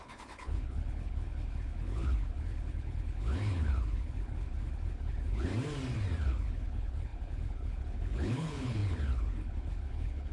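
Honda CB1000 Super Four's inline-four engine cranks briefly and catches on the first try, then idles with four throttle blips that rise and fall in pitch. It is running well after an oil change. The sound cuts off suddenly near the end.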